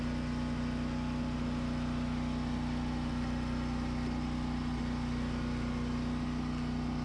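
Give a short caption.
An engine running steadily at constant speed.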